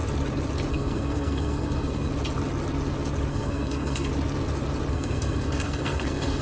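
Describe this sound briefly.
Eating sounds from food eaten with chopsticks: wet chewing and mouth noises, with occasional short clicks of chopsticks against the pan, over a steady low hum.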